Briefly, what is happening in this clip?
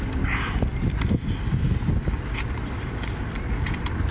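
Wind buffeting the microphone as a steady low rumble, with sharp clicks and crackles of crab shell being cracked and chewed scattered through it.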